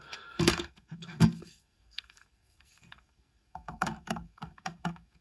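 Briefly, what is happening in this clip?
Lego plastic pieces clicking and knocking as they are handled and fitted together.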